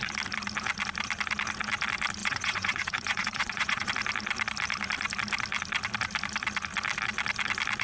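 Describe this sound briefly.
Underwater sound from a line-mounted fishing camera.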